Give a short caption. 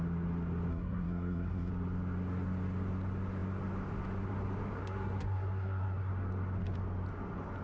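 Car engine and road noise heard from inside the cabin while driving at speed: a steady low drone.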